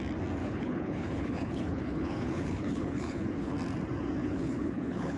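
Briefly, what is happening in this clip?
Supercross dirt bikes running on the track during practice, a loud, steady drone of motorcycle engines.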